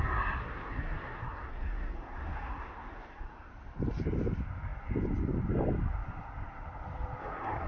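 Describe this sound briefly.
Wind buffeting the microphone in uneven gusts, with a faint steady engine drone in the distance.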